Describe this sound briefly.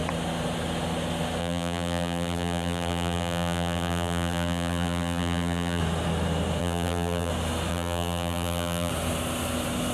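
Bobcat skid-steer loader's diesel engine running steadily, with a few sharp knocks as it works the kerbside waste.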